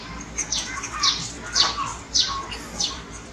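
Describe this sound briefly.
A bird calling over and over.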